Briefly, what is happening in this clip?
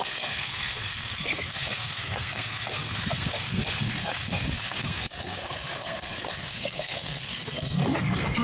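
Chopped okra frying in a clay pot, a steady sizzling hiss with irregular clicks and scrapes of a metal slotted spoon stirring it.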